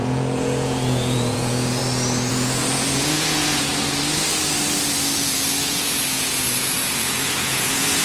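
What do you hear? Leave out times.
Unlimited super stock pulling tractor's turbocharged diesel engine running hard under load on a pull.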